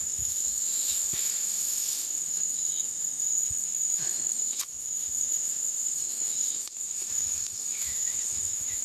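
Insects, crickets or cicadas, keeping up a steady, shrill high-pitched drone, with two sharp clicks about five and seven seconds in.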